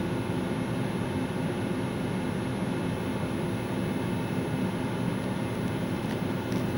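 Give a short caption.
CEM Discover-S microwave digestion system running during a heating hold at about 150 °C, a steady, even fan-like hum.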